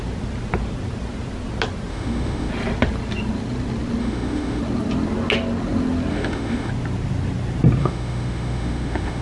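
Light clicks and taps of metal kitchen tongs against a plastic tray as egg-soaked bread slices are lifted and turned, with one sharper click about halfway through and a duller knock near the end, over a steady low hum.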